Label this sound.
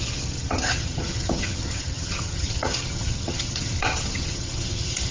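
frying garlic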